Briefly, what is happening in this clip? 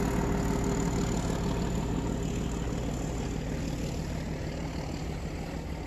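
A train approaching and passing close by, its heavy engine running with a steady low hum.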